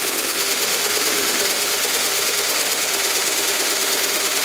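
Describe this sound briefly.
Vertical log frame saw (gang sawmill) running steadily, its frame of upright blades sawing through a log fed between spiked rollers.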